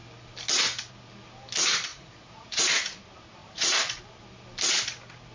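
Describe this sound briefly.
HFC HG132 gas-powered airsoft revolver firing BBs on a propane charge.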